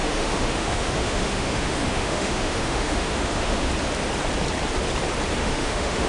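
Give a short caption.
Steady rush of a waterfall and stream with rain falling, an even wash of water noise.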